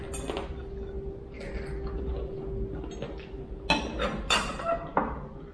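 Spoons and dishes clinking as people eat: scattered sharp clinks, the loudest a cluster about three and a half to five seconds in, over a faint steady hum that fades out about three and a half seconds in.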